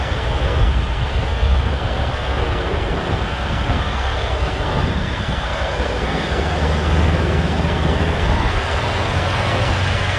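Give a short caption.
Revo ultralight trike's engine and pusher propeller running steadily at low power while taxiing, with wind hiss on the microphone.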